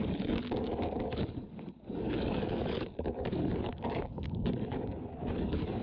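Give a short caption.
Loud, rough rushing and churning of surf, heard through a GoPro Hero7 tumbling in the water, with scraping and knocking as it rolls against rocks; the noise drops away briefly a few times.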